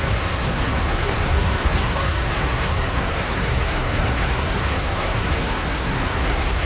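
Heavy rain falling steadily, a dense, even hiss with no change through the whole stretch.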